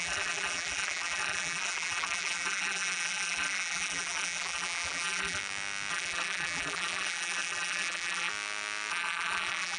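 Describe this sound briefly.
Clanford Clan 0.48 cc model diesel engine running at high speed, turning a 7x4 nylon propeller: a steady, high buzz.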